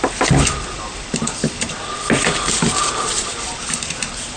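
Needle-nose pliers and a carbon brush lead worked at a rotary hammer's plastic brush holder: a scatter of light clicks and taps, with one heavier knock about half a second in.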